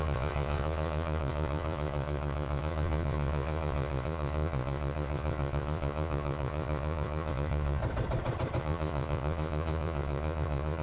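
Engine of a motorized outrigger fishing boat running steadily at trolling speed, a fast even chugging.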